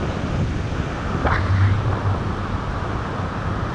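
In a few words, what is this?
wind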